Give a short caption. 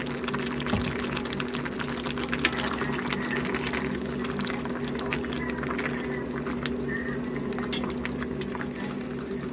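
Squid adobo in soy sauce simmering in a wok, bubbling steadily over a steady low hum, with a ladle stirring and a few sharp clacks against the pan.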